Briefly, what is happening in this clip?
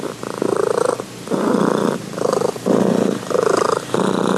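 Calico cat purring in her sleep, a steady, rhythmic purr that pulses with each breath in and out.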